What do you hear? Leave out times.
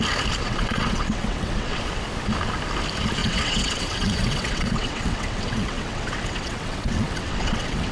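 Footsteps wading through a shallow brook: irregular splashing steps in the water, with a running stream underneath.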